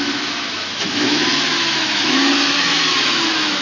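Volkswagen Touareg engine being revved with the driver's door open, swelling to a peak about two and a half seconds in and then falling back.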